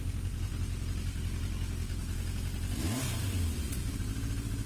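1981 Yamaha XJ750's inline-four engine idling steadily, running on its new wiring, with one brief throttle blip about three seconds in that rises in pitch and settles back to idle.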